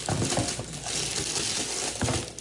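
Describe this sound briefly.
Plastic bag of small round potatoes crinkling and crackling as it is handled and pulled open, with a few dull knocks of potatoes dropping into a foil roasting pan.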